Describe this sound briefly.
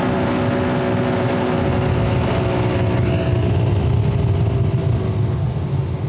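Outboard motor running steadily at speed with the boat under way, its engine drone over rushing water and wind.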